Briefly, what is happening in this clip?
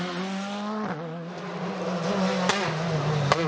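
Rally cars revving hard through corners, one after another, the engine pitch climbing and falling with each gear change, with tyre noise on the loose surface.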